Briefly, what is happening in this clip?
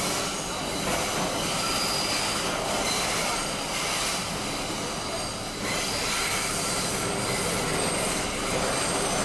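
New York City Subway train running through a tunnel, heard from inside the front car: a steady, continuous noise of wheels on rail.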